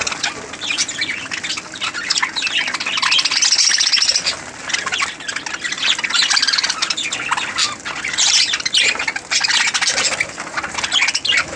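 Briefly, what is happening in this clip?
A flock of budgerigars chattering continuously.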